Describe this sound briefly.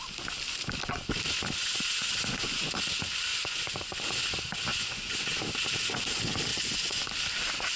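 Skis hissing and scraping over groomed snow on a fast downhill run, with many short clicks and knocks from the skis and edges along the way.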